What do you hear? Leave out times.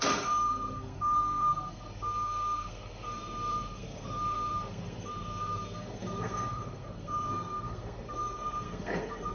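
A Crown reach truck's warning alarm gives a steady run of beeps, all at one pitch, while the truck works.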